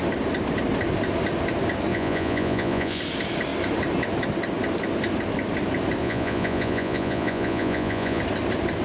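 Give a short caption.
Diesel locomotive engine idling steadily.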